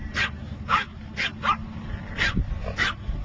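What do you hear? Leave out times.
Pomeranian barking in short, sharp, high-pitched yaps, about a dozen at an irregular pace, some in quick pairs and threes.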